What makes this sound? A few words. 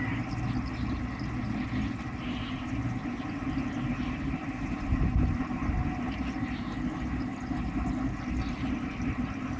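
air pump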